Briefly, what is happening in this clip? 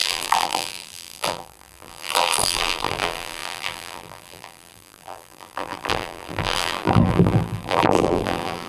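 Wooden boards knocking and clattering as they are handled and laid onto a wooden frame, with irregular clunks.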